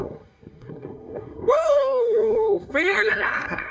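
A man's loud, high-pitched wordless yell about halfway through: one long held note sliding down in pitch, then a shorter rising whoop, trailing off in breathy noise.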